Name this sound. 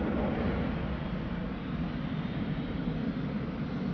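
jet airliner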